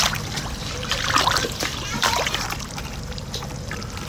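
Muddy water trickling and splashing as a bucket of fish is lifted out of the mud, with scattered small splashes and one sharp knock a little after two seconds in.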